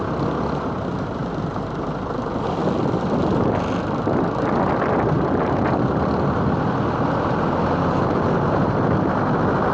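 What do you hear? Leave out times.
A camper van driving, heard from a camera on its roof: a steady rush of road and wind noise over the engine, swelling and easing with the speed.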